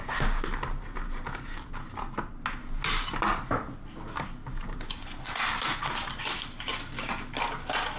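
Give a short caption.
Cardboard boxes and card packaging being handled by hand: irregular rustling with scattered knocks and taps.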